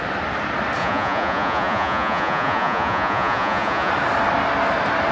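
Steady city street traffic noise from passing cars, a little louder from about half a second in.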